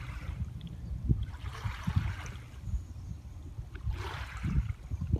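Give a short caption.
Small waves lapping on a sandy shore.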